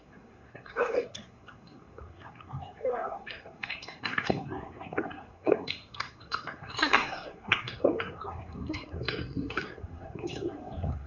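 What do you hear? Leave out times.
Close-up eating sounds from two people eating with their hands: wet chewing, lip-smacking and slurping of spaghetti and fried chicken, many short sharp clicks.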